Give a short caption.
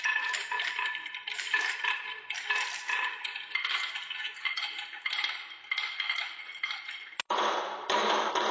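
Plastic balls rolling and clattering down a wooden marble run.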